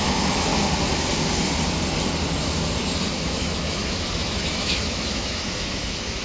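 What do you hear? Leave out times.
Airbus A330neo's Rolls-Royce Trent 7000 turbofans running as the airliner rolls down the runway after landing.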